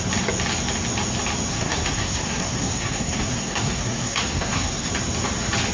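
Steady recording hiss with a thin, high, constant whine and a low hum underneath, broken by a few faint light ticks.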